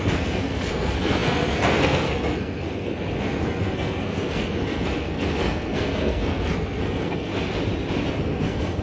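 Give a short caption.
R68 New York City subway car running, heard from on board: a steady rumble of wheels on rail with scattered clicks from the wheels passing over rail joints.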